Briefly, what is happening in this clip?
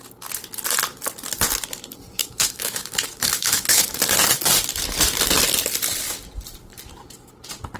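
Plastic shrink wrap being picked at, torn open and peeled off a Blu-ray case.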